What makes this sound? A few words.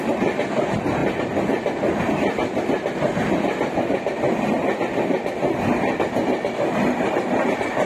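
train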